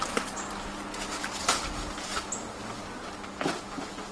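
Footsteps crackling and snapping over dry debris and twigs, with a few short high bird chirps.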